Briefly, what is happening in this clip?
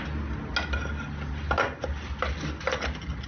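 Metal clicks, clinks and knocks as a Honda motorcycle's left engine cover is handled and fitted over the flywheel and its bolts are started by hand, over a steady low hum.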